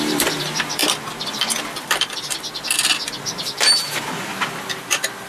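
Metal-on-metal clinks of an open-end wrench working the nut and clamp bolt of a rusty child's bicycle handlebar: a handful of scattered sharp clicks, the loudest nearly four seconds in with a brief ring.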